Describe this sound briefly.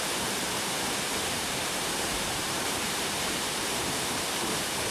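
Waterfall rushing: a steady, loud wash of falling water that does not change.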